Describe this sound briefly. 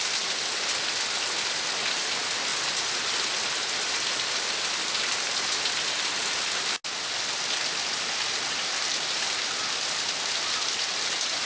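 Heavy rain pouring down steadily, a dense even hiss, broken by three momentary dropouts where the recording is cut.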